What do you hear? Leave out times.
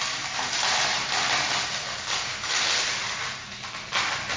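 Metal coins pouring down in a steady stream and clinking onto a growing pile, a continuous jingling shower.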